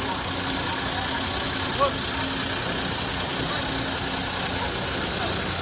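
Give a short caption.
Heavy engines idling aboard a roll-on/roll-off ferry.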